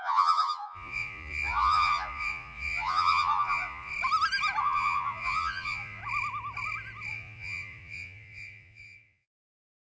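A chorus of animal calls: repeated warbling calls that waver rapidly in pitch, joined about half a second in by a steady, evenly pulsing chirp. The calls all cut off abruptly near the end.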